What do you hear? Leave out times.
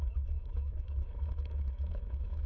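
Mountain bike riding over a leaf-covered dirt trail, heard on the bike's camera microphone as a steady low rumble of wind buffeting and trail vibration, with scattered clicks and rattles from the bike over roots and stones.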